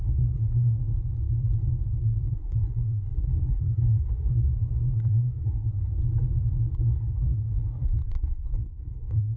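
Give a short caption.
Steady low rumble of a road bike's rear tyre rolling over coarse, cracked tarmac, picked up by a camera mounted right beside the wheel.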